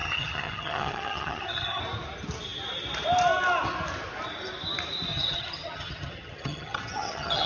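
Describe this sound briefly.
Echoing sports-hall din of a volleyball game: overlapping shouts and voices of players and spectators, sharp thuds of volleyballs being hit and bouncing on the floor, and short high squeaks of sneakers on the hardwood court.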